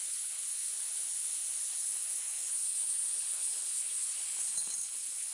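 Refrigerant gas hissing steadily out of an open line of a refrigerator's sealed system as it is purged with freon, flushing the remaining air out of the condenser and evaporator before recharging.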